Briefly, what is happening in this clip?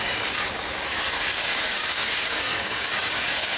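Small river pebbles sliding out of a tipped plastic toy dump-truck bed and pouring onto a wooden floor.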